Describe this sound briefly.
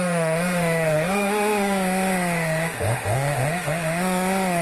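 Stihl MS 462 two-stroke chainsaw running and cutting a log, its engine pitch wavering under load.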